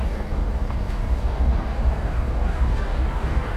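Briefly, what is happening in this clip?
Steady outdoor rumble, like wind on the microphone, with three brief clusters of high bird chirps.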